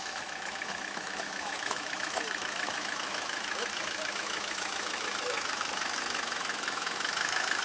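Motor scooter's small engine running, getting louder over the last few seconds as it approaches, with people talking in the background; the sound cuts off suddenly at the end.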